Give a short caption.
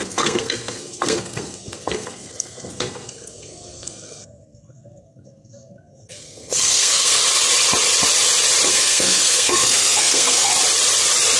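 Hot oil crackling with mustard seeds, shallots and curry leaves while a wooden spoon stirs and scrapes a steel pot, with many small clicks.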